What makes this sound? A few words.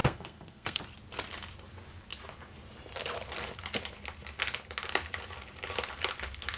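plastic packaging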